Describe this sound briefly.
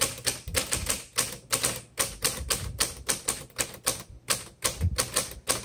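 Manual typewriter being typed at a steady pace: a quick run of sharp key strikes.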